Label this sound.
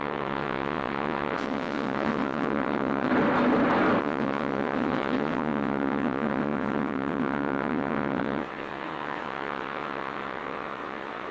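ship whistle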